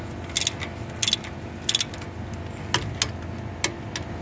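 Socket ratchet wrench clicking as it tightens a mounting bolt on an AC condenser fan motor: three quick bursts of clicks about two-thirds of a second apart, then a few single clicks.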